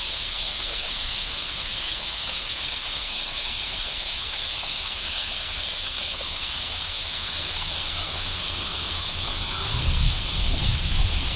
隆昌村, Donghe Township - Cicadas and streams
Cicadas sound, The sound of water streams
都蘭林場 Donghe Township, Taitung County, Taiwan, 6 September 2014